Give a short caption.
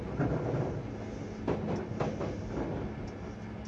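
Seibu 2000-series electric train (set 2085F) accelerating, heard from inside the car.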